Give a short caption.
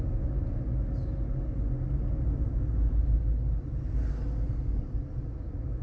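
Car interior noise while driving: a steady low rumble of engine and tyres on the road, heard from inside the cabin.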